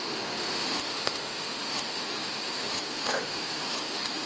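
Automatic rotary bottle-capping machine running: a steady mechanical hiss with sharp clicks about once a second and a few smaller clicks in between.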